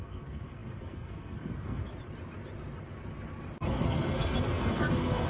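Tractor engine running steadily as the tractor drives along a field track, heard from the driver's seat. The sound breaks off for an instant about three and a half seconds in and comes back louder.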